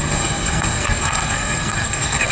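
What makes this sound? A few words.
multimeter probes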